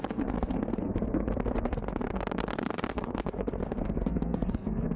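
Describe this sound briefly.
Rocket engines during ascent, heard from the ground: a steady, crackling rumble with a slowly shifting hollow tone, fading slightly as the rocket climbs away.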